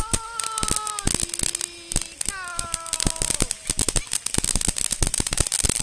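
Ground fountain firework spraying sparks, crackling with a rapid, irregular stream of sharp snaps. Two falling tones sound over the crackle in the first half.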